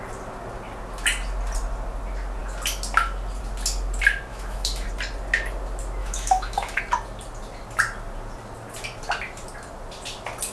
Recording of a manhole on the side of a street. Large amount of snow was melting and dripping, droplets reverberating inside. Distant highway hum and occasional passing car can also be heard. In the end, a car passes by at higher speed, smearing the microphones with snow. Recorded with ZOOM H5.